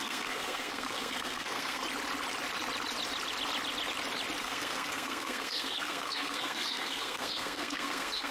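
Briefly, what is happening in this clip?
Water trickling and splashing steadily down a small homemade tabletop fountain.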